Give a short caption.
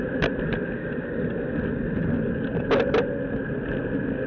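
Wind rushing over a bicycle-mounted action camera and road bike tyres running on asphalt, with scattered sharp knocks and rattles from the bike.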